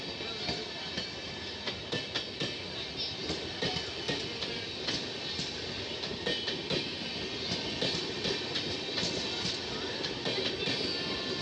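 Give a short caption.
Hemkunt Express passenger coaches rolling past on departure. The running gear gives a steady rumble, broken by irregular sharp clicks as the wheels cross rail joints.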